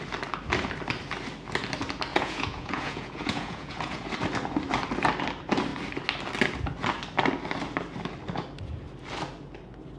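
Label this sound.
plastic bag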